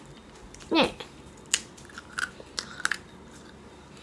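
Chewing on a jackfruit vegetable chip, with a few sharp crunches of the bites. It is one she calls tasty but not crisp. About a second in the eater gives a short falling 'mm'.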